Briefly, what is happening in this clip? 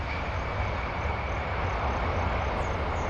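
Four-engine jet airliner landing and rolling out: a steady roar of its turbofan engines with a deep rumble underneath and a faint thin whine above.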